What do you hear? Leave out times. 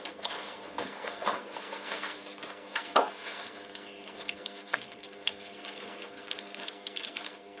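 Hand socket ratchet on an extension clicking as a bolt on the engine's intake is wound in.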